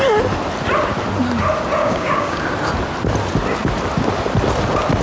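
Quick footsteps of someone hurrying along a dirt and grass path, starting about three seconds in at roughly three steps a second. Before them, faint dog barks.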